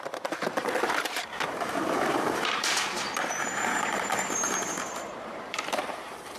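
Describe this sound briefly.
Skateboard wheels rolling on concrete, with many sharp cracks of the tail popping and the board and trucks landing and slapping the ground.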